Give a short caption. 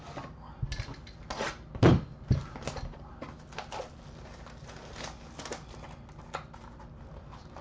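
Small cardboard trading-card boxes and packs being handled on a table: scattered taps, clicks and crinkles of box and wrapping.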